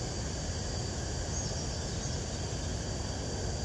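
Steady high-pitched drone of insects in a garden, over a low rumble.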